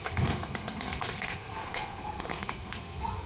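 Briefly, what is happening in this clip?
Plastic candy wrapper crinkling and crackling in irregular bursts as it is handled and torn open.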